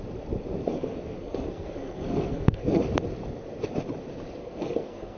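Whitewater rapids rushing and splashing around a raft, with wind buffeting the microphone; a sharp knock about two and a half seconds in.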